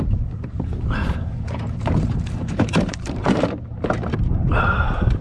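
Scattered knocks and thuds of a redfish and tackle being handled against a plastic fishing kayak's deck as the fish is laid on a measuring board, over a steady low rumble.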